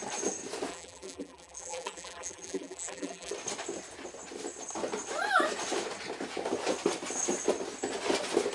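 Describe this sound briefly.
A litter of five-week-old puppies play-fighting: paws scrabbling and sliding on vinyl flooring, with scuffling throughout.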